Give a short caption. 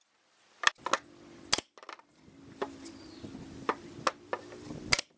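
Pneumatic nail gun firing brads into pine boards: sharp single shots scattered throughout, several in quick pairs, with quieter handling of the wood between them.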